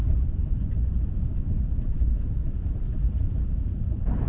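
Steady low rumble of a KTX-EUM high-speed train running at about 189 km/h, heard inside the passenger cabin. Near the end the noise turns brighter and hissier.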